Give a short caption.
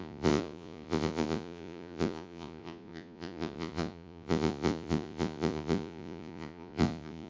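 Fireworks display: a rapid, irregular run of sharp bangs and crackles as shells are launched and burst, coming in dense clusters with a few louder single booms.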